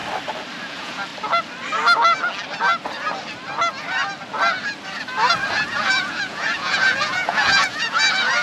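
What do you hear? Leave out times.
Canada goose honks and clucks overlapping continuously as a flock circles in over the decoys.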